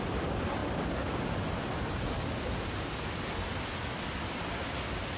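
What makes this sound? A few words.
water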